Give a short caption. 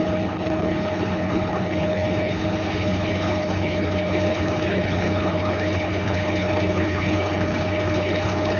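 Chieftain tank's Leyland L60 two-stroke engine running steadily as the tank drives slowly on a dirt track, with a steady high whine over the engine note. It grows a little louder as the tank nears.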